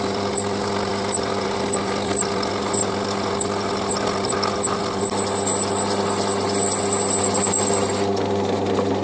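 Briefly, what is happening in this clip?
Metal lathe running with a steady hum while its tool cuts an aluminium tube.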